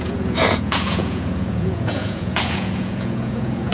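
Drill rifles being handled in exhibition rifle drill: two sharp slaps or clacks of the rifles in the cadets' hands, about a second and a half apart, each with a brief hiss just before it, and a lighter click near the end.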